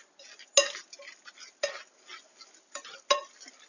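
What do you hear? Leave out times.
Wire whisk stirring a thick vegetable batter in a glass bowl: faint irregular clicks and scrapes of the whisk against the glass.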